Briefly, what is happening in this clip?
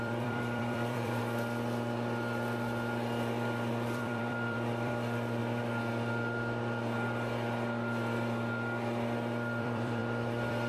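Gas-powered leaf blower engine running steadily with an even, unchanging pitch.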